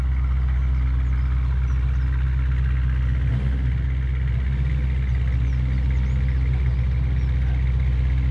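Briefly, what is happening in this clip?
ABT-tuned Audi RS6-R Avant C8's twin-turbo 4.0-litre V8 idling steadily through its OPF-deleted exhaust.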